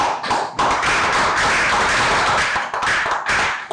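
Applause from a room of people, which starts with a few separate claps, fills out into dense clapping for about three seconds, then thins to a few last claps.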